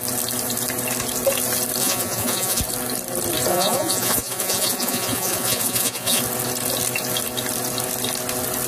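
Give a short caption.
Sliced onions sizzling and crackling in hot vegetable oil in a pot. The sizzle starts suddenly as the onions hit the oil and keeps up as a steady hiss with many small crackles.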